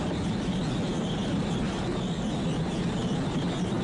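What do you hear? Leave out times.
Wheels of a single-seat toboggan cart running along its track.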